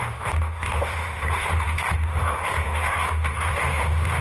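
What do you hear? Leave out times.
Water rushing and splashing along the hull of an RS600 sailing dinghy sailing hard through chop and throwing spray, with a steady low wind rumble on the microphone.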